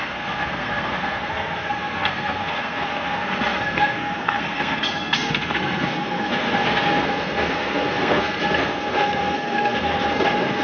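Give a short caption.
1926 Whitcomb 4-ton storage battery mine locomotive running along narrow-gauge track, growing steadily louder as it approaches. A steady whine from its electric drive sits over the rumble of steel wheels on rail, with a few sharp clicks.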